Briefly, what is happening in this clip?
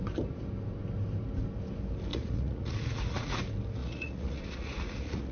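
Metal clinks and scraping from hands working parts out of a Lada Priora's 16-valve cylinder head while the valves are being removed.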